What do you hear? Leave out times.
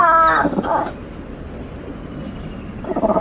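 Fishing cat calling.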